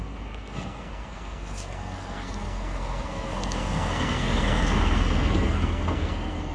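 A road vehicle passing on the street: a steady low engine-and-tyre rumble that grows louder, peaks about five seconds in, then starts to fade.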